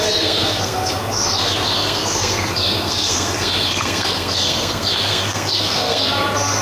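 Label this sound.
birds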